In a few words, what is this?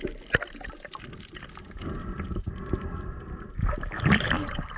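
water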